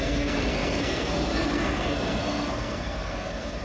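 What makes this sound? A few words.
train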